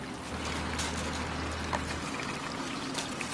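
Hot oil bubbling and sizzling in a large wok as battered slices deep-fry, with a few light clicks. A low hum underneath stops about two seconds in.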